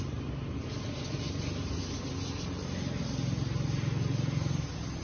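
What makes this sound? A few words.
aerosol spray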